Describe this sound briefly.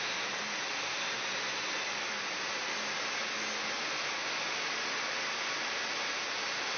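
Toyota 8FGV25 LP forklift running steadily while its three-stage mast lowers the forks from full height to the floor.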